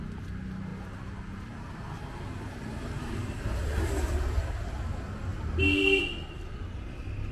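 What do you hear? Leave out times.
Street traffic: cars and motorcycles passing one after another, their engine sound swelling and fading several times.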